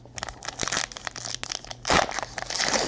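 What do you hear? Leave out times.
Trading-card pack wrappers being torn open and crinkled by hand: irregular crackling and rustling, one pack after another.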